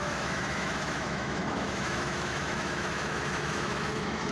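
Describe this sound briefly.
A 30 m³/h concrete mixer pump running steadily, with a few sharp knocks.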